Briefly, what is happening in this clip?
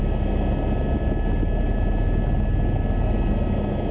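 Helicopter turbine engine and rotor heard from inside the cabin: a loud, steady drone with thin steady whine tones above it.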